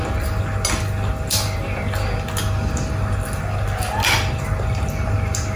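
A few faint, sharp cracks and clicks over a steady low hum: a pet monkey handling and biting crispy rolled wafers. The loudest crack comes a little under four and a half seconds in.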